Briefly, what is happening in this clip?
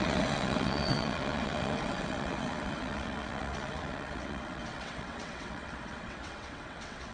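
A London Underground S Stock train running along a station platform, with rumbling wheels on the rails and faint rising whines from its motors.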